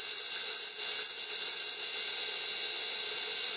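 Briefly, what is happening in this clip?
Metal lathe turning the outside diameter of a steel bar, the cutting tool taking off the mill scale: a steady high-pitched whine over a hiss of cutting, shifting in tone a few times.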